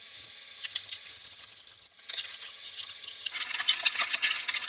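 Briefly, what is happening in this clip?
Unboxing handling noise: paper and plastic packaging rustling and crackling, and a laptop and its box being slid and set down on a desk, with scattered clicks and taps over a faint steady hum.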